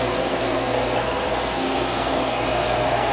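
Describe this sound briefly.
Delta 14-inch bandsaw, fitted with a 1.5 hp motor and a Timberwolf blade, running steadily while its blade rips lengthwise through a spalted hackberry log fed on a hand-cranked carriage.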